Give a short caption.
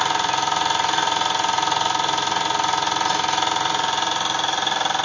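Sankyo Sound-700 Super 8 sound projector running: the steady mechanical whirr and clatter of its motor and film transport.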